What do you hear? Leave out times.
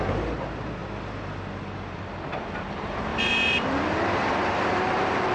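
Heavy diesel farm machinery, a forage harvester and a tractor with a silage trailer, running loudly with the engine pitch rising and falling several times as they rev up and down.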